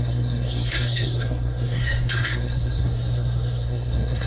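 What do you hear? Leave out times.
Outdoor ambience: repeated runs of high twittering chirps over a low steady hum, with a few sharp clicks scattered through.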